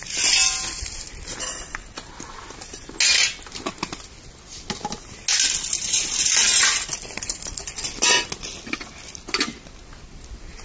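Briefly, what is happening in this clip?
Metal pots, pans and utensils handled in cooking.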